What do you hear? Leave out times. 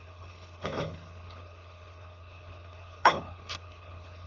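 Sharp metallic clinks as a dial indicator on a milling machine spindle is swung by hand around a valve guide to centre it.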